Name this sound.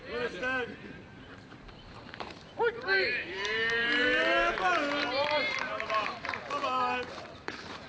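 crowd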